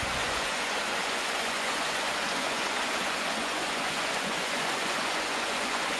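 Vizla river rapids running over dolomite steps at spring high water: a steady, even rush of white water.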